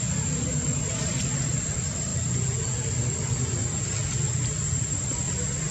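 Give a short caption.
Steady outdoor ambience: a high-pitched insect drone that holds one note throughout, over a low rumble.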